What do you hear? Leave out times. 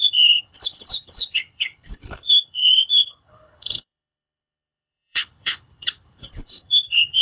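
Male hill blue flycatcher (tledekan gunung) singing: bursts of rapid, high whistled warbling phrases with short pauses between them.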